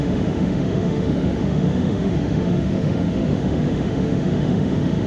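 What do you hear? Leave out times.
Steady rumble of a bus's engine and tyres on the road, heard from inside the cabin.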